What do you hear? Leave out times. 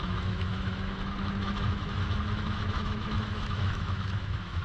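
Snowmobile engine running as the machine rides along.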